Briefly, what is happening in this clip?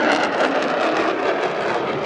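Lockheed Martin F-35A's F135 turbofan engine heard from the ground as the jet flies its display.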